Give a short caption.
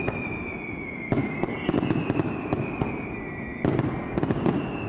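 Daylight fireworks display: clusters of sharp bangs and crackling from aerial shells bursting, over a dense continuous rumble.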